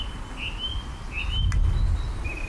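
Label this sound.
bird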